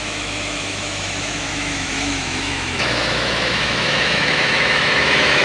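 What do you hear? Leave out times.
A bus and heavily loaded trucks passing close by at speed, one after another: engines running hard with tyre and road noise, the sound changing abruptly several times.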